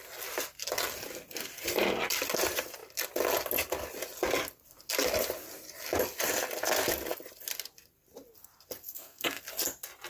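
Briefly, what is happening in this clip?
Gold-tone metal bangle bracelets clinking against each other and tapping down on a tabletop as they are handled, mixed with the crinkle and rustle of packaging as pieces are pulled out. It comes in irregular bursts with a couple of short pauses.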